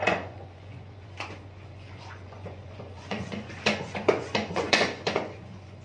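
Scattered knocks and rustles of hands working an air-pump hose into a cut in a slaughtered sheep's hind-leg skin, before inflating the skin to loosen it for skinning. A flurry of knocks comes in the second half, over a steady low hum.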